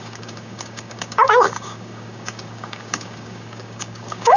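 Scissors snipping at the mesh netting around a squishy stress ball: a scatter of small, irregular clicks.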